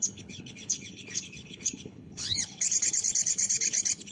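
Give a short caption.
Olive-backed sunbird singing.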